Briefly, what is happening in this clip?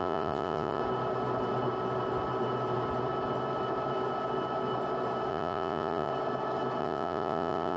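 Metal lathe running under power feed, gears whining steadily over the noise of the cut.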